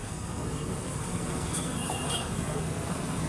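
Steady road-traffic noise with a low rumble from a busy street, with a couple of light clicks about one and a half seconds in.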